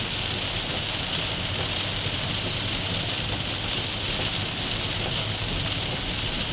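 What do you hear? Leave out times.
Heavy rain hitting a car's windscreen and body, heard from inside the car, as a steady, even hiss. A low steady rumble from the moving car runs underneath.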